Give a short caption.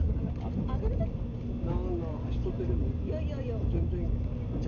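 Cabin noise inside a moving N700 series Shinkansen: a steady low rumble with a steady hum above it, and indistinct voices talking in the background.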